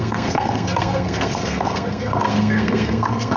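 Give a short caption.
Repeated sharp smacks of a small rubber handball, struck by hand and bouncing off the wall and concrete court, with voices talking in the background.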